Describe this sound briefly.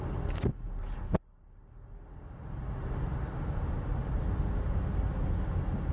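Car driving slowly on a paved road: a low, steady rumble of engine and tyres.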